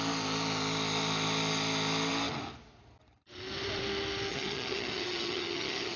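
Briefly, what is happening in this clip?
Modified four-wheel-drive pickup truck engines running at high revs under full load while dragging a pulling sled. The pitch climbs as the first truck gets going.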